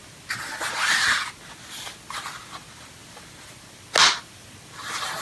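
A fabric laptop sleeve and a laptop being handled: soft rustling and sliding, with one sharp click about three and a half seconds in, the loudest sound.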